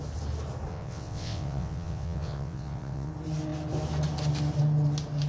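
A motor vehicle's engine running nearby: a low, steady hum that swells to its loudest about five seconds in, then starts to fade. Under it, faint rubbing of a microfiber cloth on a stainless steel grill lid.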